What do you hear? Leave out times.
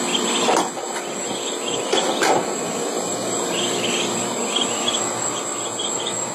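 A flock of ducklings peeping in many thin, high chirps.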